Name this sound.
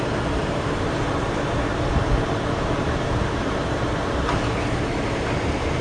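background hum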